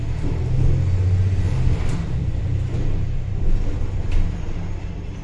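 City bus underway: a steady low engine drone and road rumble, briefly louder about half a second in, with a few short knocks or rattles.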